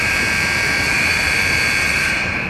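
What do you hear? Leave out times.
Electric buzzer of a chain-link security gate, the signal that the gate lock is being released.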